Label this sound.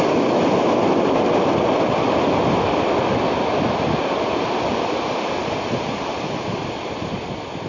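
ocean waves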